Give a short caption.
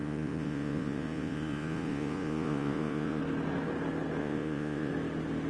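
ATV (quad bike) engine running at a steady speed while riding along a paved road.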